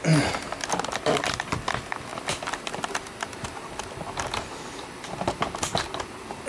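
Handling noise: a string of irregular light clicks and knocks as the camera and gear are moved about. Two short sounds fall in pitch, one just after the start and a louder one near the end.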